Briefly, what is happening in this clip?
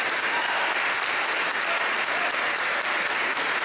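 Audience applauding steadily in a large room.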